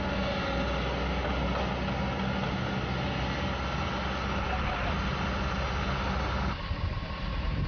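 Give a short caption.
Kobelco hydraulic excavator's diesel engine running steadily while it digs and loads rock, with scattered sharp knocks and clanks of stone against the bucket.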